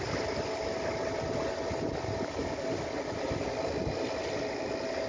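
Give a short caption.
Sailing yacht's inboard engine running steadily under way.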